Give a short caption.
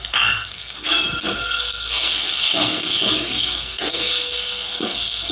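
Tomato-onion masala with red chilli powder sizzling in oil in a kadhai.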